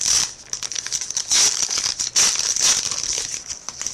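Trading-card pack wrapper crinkling as it is torn open and handled, in several loud bursts of rustling.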